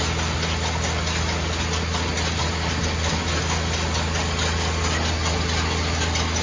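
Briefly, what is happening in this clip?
Tractor engine running.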